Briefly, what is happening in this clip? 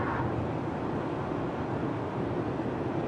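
Steady road and engine noise of a car at highway speed, heard from inside the cabin.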